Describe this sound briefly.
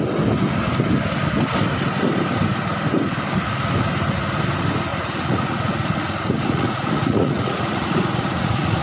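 Vehicle engine running steadily while driving.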